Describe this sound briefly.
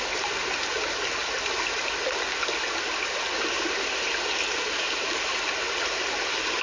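Shallow rocky stream flowing steadily over stones, with many small splashes.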